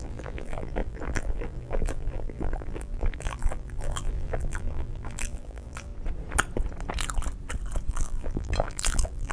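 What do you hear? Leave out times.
A person biting into and chewing a sope, a thick fried masa cake topped with lettuce and cream, heard close up as many small crunches and wet mouth clicks.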